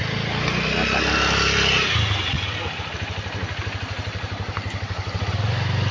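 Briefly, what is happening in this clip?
Motorcycle engines running close by.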